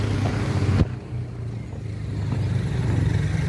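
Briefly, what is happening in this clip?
Motorcycle engines in street traffic passing by.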